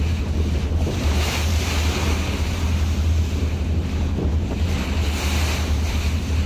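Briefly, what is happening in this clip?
Boat under way at sea.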